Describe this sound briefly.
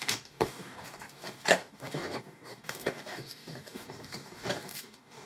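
A large cardboard TV box being opened by hand.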